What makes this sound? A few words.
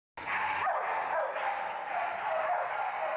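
dogs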